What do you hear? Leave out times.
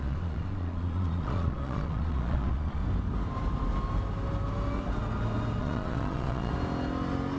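Triumph TR7 race car's engine heard from inside the car, running hard under full throttle, its pitch climbing and dropping back at each gear change.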